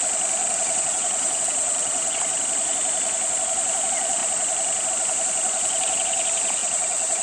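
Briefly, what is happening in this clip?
A steady chorus of insects: a high hiss together with a lower, fast-pulsing trill that holds nearly one pitch and creeps slightly higher.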